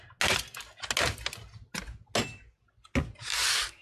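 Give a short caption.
Bottom cover of a Lenovo IdeaPad 3 laptop being pried off: a long series of sharp clicks and snaps as its clips let go, with stretches of scraping as the pry tool is run along the seam.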